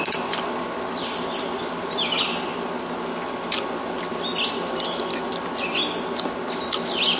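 Small birds chirping intermittently in the background, short falling chirps about once a second, over a faint steady outdoor hiss. A few sharp clicks sound near the start.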